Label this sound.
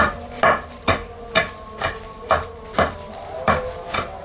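mortar and pestle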